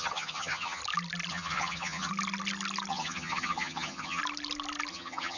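Shallow forest creek trickling and babbling over rocks and fallen leaves, a steady, busy splashing.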